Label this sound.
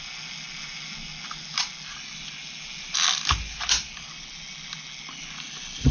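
camera shutter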